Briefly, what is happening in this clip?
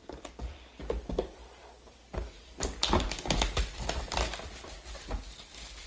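Hands handling and opening a cardboard trading-card hobby box: scattered light taps and knocks.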